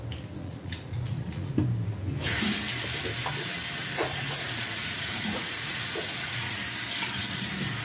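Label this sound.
faucet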